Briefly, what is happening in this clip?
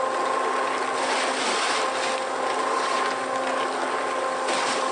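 Kushlan electric concrete mixer running with a steady hum as its drum turns, churning a wet batch of mortar mix and gravel, with the rattle of the stones and a few louder scrapes and clunks.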